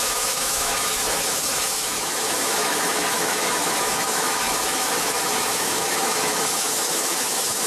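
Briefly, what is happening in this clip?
Rebuilt Bulleid Merchant Navy class steam locomotive 35018 standing still and blowing off steam at its safety valves: a loud, steady hiss with several steady tones mixed in.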